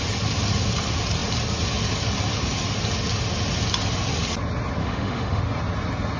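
A steady low machine hum with an even hiss over it. The higher part of the hiss drops away abruptly about halfway through.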